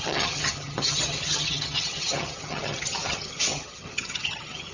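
A sharp clink of steel at the start, then soft liquid sounds and scraping as rice flour is poured and spooned from a steel bowl into a pan of simmering curry.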